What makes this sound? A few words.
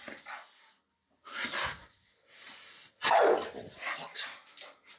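dog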